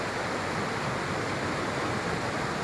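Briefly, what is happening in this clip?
Rushing river water tumbling over shallow rapids, a steady, even rush.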